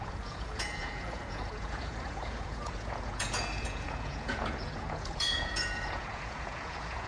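Water pouring and splashing from the tipping watering cans of a mechanical water clock, with several sharp metallic clanks that ring briefly as the mechanism works.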